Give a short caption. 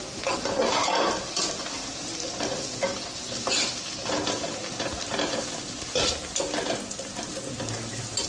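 Garlic frying in mustard oil, sizzling steadily while a spatula stirs and scrapes the pan in irregular strokes.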